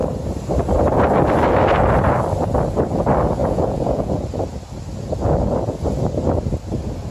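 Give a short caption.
Wind gusting across the microphone, a rumbling, uneven rush that comes and goes.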